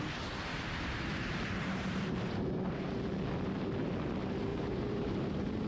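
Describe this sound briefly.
Suzuki GSX-R1000 K7's inline-four engine at speed on track under wind rush, its note falling, rising and shifting pitch several times.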